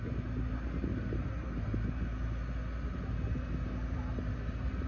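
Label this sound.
excavator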